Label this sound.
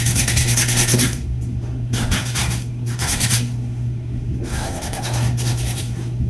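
marker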